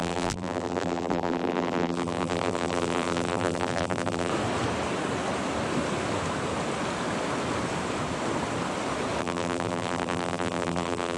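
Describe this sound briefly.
Mountain river rushing over shallow rocky rapids, a steady whitewater rush.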